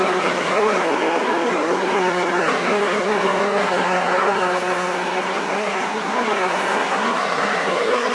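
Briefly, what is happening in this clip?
Royal Canadian Pacific heritage passenger train rolling past on the rails: a steady, loud rumble of wheels on track with a constant drone of several held tones.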